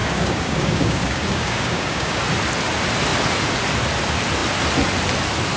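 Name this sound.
rain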